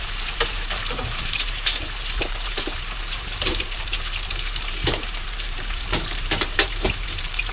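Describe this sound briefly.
Food sizzling in a frying pan, a steady hiss with scattered pops and spatters.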